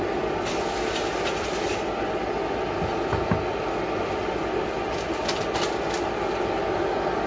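Steady hum of a countertop electric burner running on low under a lidded frying pan, with a few light knocks as the glass lid is settled on the pan.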